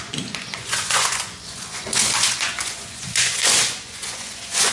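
Plastic bubble wrap crinkling and crackling in a string of irregular bursts as it is cut and pulled off a smartphone by hand, the loudest about three and a half seconds in.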